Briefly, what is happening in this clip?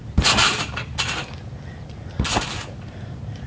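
Backyard trampoline bouncing: its steel springs clank and jangle with each landing on the mat.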